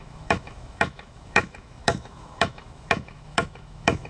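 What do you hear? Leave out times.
Dawson Raider 5 fixed-blade knife chopping a 3-inch mesquite branch.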